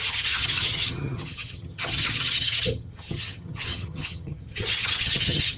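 A sponge loaded with watered-down Distress Oxide ink is scrubbed across cardstock and the craft mat. It makes a dry, rasping rub in repeated strokes, each lasting up to about a second, with short pauses between.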